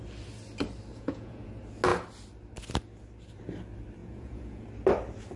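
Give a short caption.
Plastic measuring cups and spoons clattering as they are handled, and kitchen containers set down on a countertop: an irregular string of clicks, knocks and short rustles, about a dozen in all.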